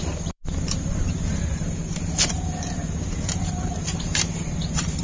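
Taro (kochu) corms being scraped and peeled against a curved iron blade: a few short, soft scrapes, irregularly spaced. Near the start the sound cuts out for a moment, then there is a brief louder rustle.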